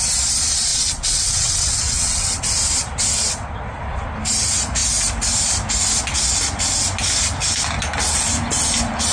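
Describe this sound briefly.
Aerosol spray can of Rust-Oleum primer hissing in long continuous passes.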